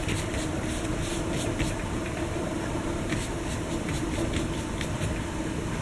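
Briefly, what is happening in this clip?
A flat brush stroking watercolour across paper.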